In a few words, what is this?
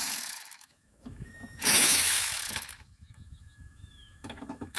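cordless ratchet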